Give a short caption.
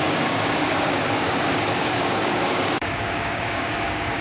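Britânia Mega Turbo 130 W fan running steadily: a loud rush of air over a faint motor hum.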